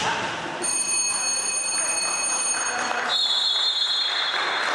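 Shrill whistle blown in long, steady blasts, one after another, over voices shouting in a large echoing sports hall, stopping play in a futsal match.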